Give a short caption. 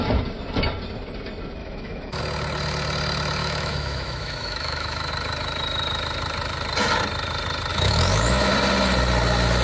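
A tractor's diesel engine.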